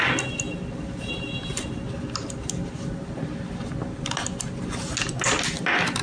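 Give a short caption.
Handling noise from unboxing a gaming mouse: rustling of paper and packaging, with scattered light plastic clicks and taps as the accessories and the mouse are picked up and set down.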